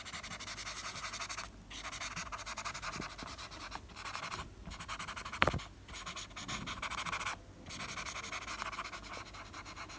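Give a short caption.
Folded paper tissue rubbing over pencil shading on paper to blend the graphite.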